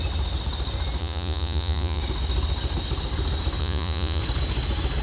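English Electric Class 20 diesel locomotive's eight-cylinder turbocharged engine working as it approaches hauling coaches: a steady low rumble under a high turbocharger whistle that rises slightly near the end.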